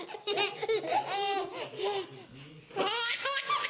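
A baby laughing in quick runs of short, high-pitched calls, breaking off briefly about two and a half seconds in and then laughing again.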